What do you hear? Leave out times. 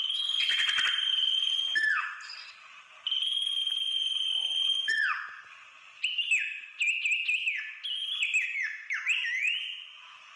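Common iora (sirtu) calls played as a bird-luring track, meant to draw in wild ioras.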